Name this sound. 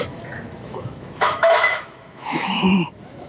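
breathing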